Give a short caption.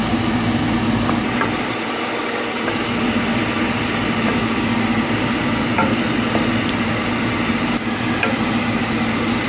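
Chopped onion, garlic, spices and chicken frying in oil in a nonstick wok, sizzling steadily while a wooden spoon stirs and scrapes them, with light ticks of the spoon against the pan.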